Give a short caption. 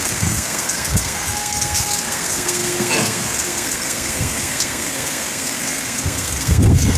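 Steady rain falling on concrete and open ground, a constant hiss of drops.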